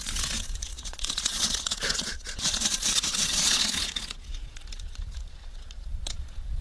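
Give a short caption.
Crinkly rustling and handling noise as a hot pot of baked pilaf is turned over onto a plate with fabric oven mitts and lifted off.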